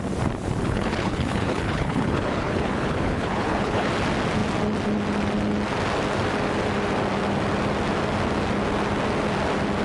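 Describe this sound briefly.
Electric motors and propellers of a DJI F450 quadcopter humming steadily, heard from the aircraft itself, with heavy wind noise on the microphone.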